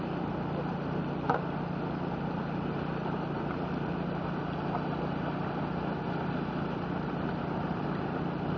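Steam venting steadily from a hot crater vent: a constant rushing noise with a low hum beneath it. A single short click about a second in.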